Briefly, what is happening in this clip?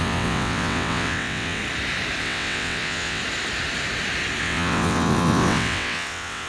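Air hissing steadily out of the open valve of a large, soft vinyl inflatable beach ball as it deflates.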